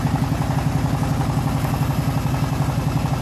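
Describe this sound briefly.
Stationary single-cylinder diesel engine driving a homemade bandsaw mill, running steadily at idle with a fast, even beat.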